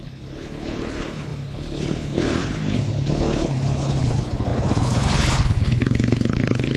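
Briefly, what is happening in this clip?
GasGas ES700 single-cylinder dual-sport motorcycle being ridden on a dirt trail, its engine revving and easing.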